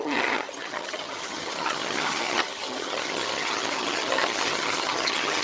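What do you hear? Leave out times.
Aquarium filter pump running: a steady rush of moving, splashing water.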